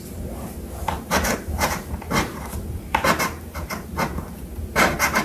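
A coin scratching the coating off a lottery scratch-off ticket: short, faint, irregular scraping strokes, several half a second in little runs.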